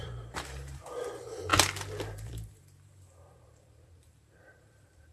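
Cracking and crunching of debris, with a low rumble of handling noise, for about three seconds; a sharp crack about one and a half seconds in is the loudest.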